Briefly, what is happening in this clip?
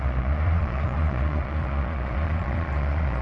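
Heavy diesel earthmoving machinery working, with a continuous deep engine rumble under load.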